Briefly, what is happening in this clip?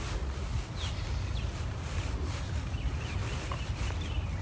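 Outdoor ambience: a steady low wind rumble on the phone's microphone, with faint, scattered bird chirps and a few light clicks.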